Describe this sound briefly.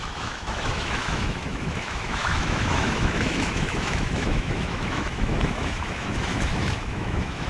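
Wind buffeting the microphone over choppy sea water washing and splashing alongside a Hobie Tandem Island sailing kayak under way.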